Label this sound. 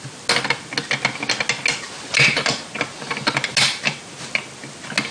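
gearbox parts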